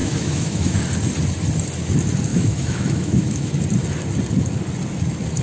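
Wind buffeting the microphone of a moving bicycle, a fluttering low rumble, over a steady hiss of tyres rolling through slushy, packed snow.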